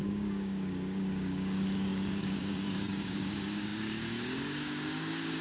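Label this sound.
tractor engine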